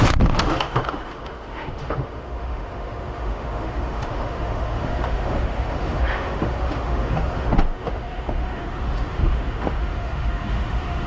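A car ploughing off the road into bushes and trees, with loud crashing and scraping of branches against the body, stopping about half a second in. After that a low steady rumble with scattered knocks and clicks inside the car's cabin, one sharper knock about seven seconds in.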